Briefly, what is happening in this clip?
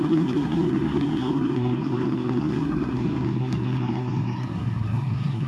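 Monster truck engines running loud at high revs as the trucks drive on the dirt arena, the pitch holding steady.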